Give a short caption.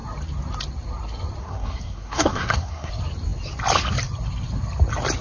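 Hands digging into wet mud and water at an eel hole, with several short wet squelches and splashes.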